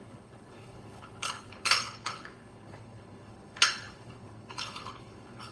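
Handheld lime squeezer clacking as limes are pressed over a stainless steel bowl: about five short sharp clicks and knocks, the strongest around two seconds and four seconds in.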